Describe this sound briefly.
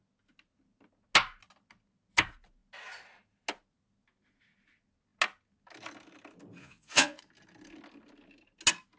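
Small neodymium magnetic balls clicking sharply as rows of them snap onto a magnet-ball structure, with softer rattling of balls between the clicks.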